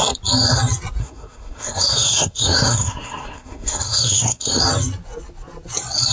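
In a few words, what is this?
knife sharpening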